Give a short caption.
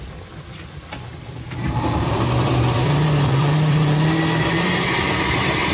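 Countertop blender puréeing tomatoes, garlic, chipotle chiles and chicken broth into a sauce. A few knocks.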